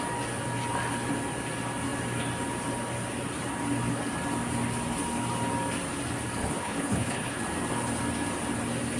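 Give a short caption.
Reverse-osmosis plant running: a steady machine hum from its pumps over a constant hiss of water flowing through the pipework.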